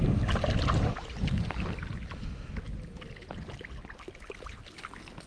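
Wind buffeting the microphone as a low rumble for about the first second, then water splashing and lapping in a shallow stream with scattered small clicks, growing quieter toward the end.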